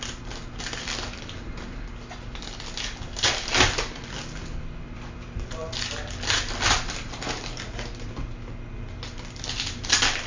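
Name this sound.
card pack wrapper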